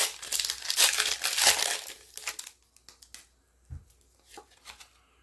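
Foil wrapper of a Pokémon TCG booster pack being torn open and crinkled by hand, dense crackling for about the first two and a half seconds. Then a few faint clicks as the cards are handled.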